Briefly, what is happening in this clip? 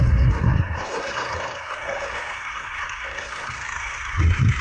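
John Deere 2120 tractor's diesel engine and its PZ 165 rotary disc mower running steadily at a distance as a continuous drone. Gusts of wind rumble on the microphone several times.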